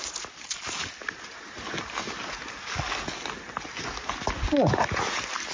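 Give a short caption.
A hunter's imitation bull moose grunts.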